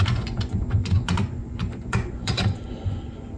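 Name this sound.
small metal parts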